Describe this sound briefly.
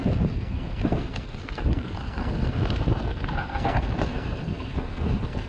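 Wind buffeting the camera microphone on a fast mountain bike descent, over the steady rumble of knobby 29-inch tyres on a dirt trail, with a few sharp knocks from the bike over bumps.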